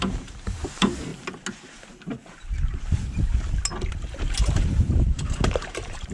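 Fishing boat working gear over the side: scattered knocks and splashes against the hull over a low rumble that comes up about two and a half seconds in.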